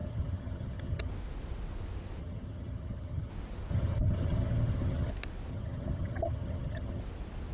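Muffled underwater ambience picked up by a submerged camera: a low rumble with faint scattered clicks, and one sharp low thump about four seconds in.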